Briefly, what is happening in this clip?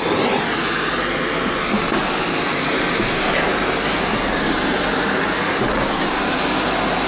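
Gas torch flame hissing steadily while heating a steel rivet to glowing heat, with a few faint metallic knocks.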